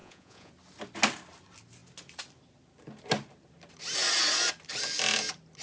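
Cordless electric rivet gun setting pop rivets: two sharp clicks about one and three seconds in, then the tool's motor whirs in three short bursts with a steady whine from about four seconds in.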